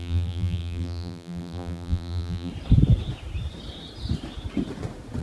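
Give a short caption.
Small birds chirping and twittering, over dull, irregular low thumps.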